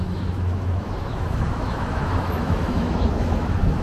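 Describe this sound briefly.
Street ambience: a steady rumble of traffic on the avenue, with small birds chirping in the trees.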